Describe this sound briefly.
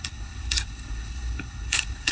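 Plastic pry tool and fingers prying a Google Pixel 7a's glued-on screen away from its frame after heating the adhesive: scattered sharp clicks and snaps.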